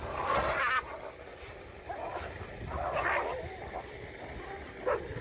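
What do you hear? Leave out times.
Dogs fighting, with repeated yelping and barking.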